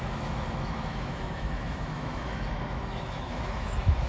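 Tractor engine running steadily as it pulls a seed drill through the field, a low, even rumble.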